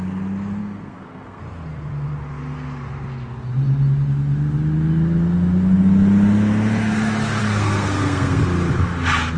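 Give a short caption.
BMW E46 3 Series Compact's engine driven hard on a race track.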